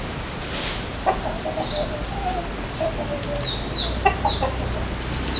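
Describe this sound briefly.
Betong rooster clucking now and then in short calls.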